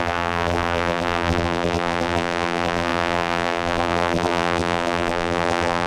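Steady wash of sea surf breaking on rocks below a cliff, mixed with wind, growing a little louder near the end.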